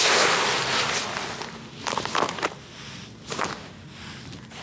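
Hands scooping and crumbling gritty red dirt: a loud gritty rustle of falling grains right at the start that fades away, then a few sharp crunches about two seconds in and another a second later.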